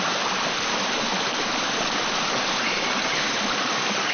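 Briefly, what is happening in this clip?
Small rocky stream cascading over boulders: a steady rush and babble of flowing water.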